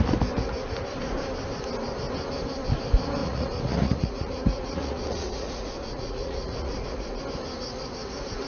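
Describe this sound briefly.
Honeybees buzzing in a steady hum over an opened hive as its frames are lifted out and handled, with scattered low thumps.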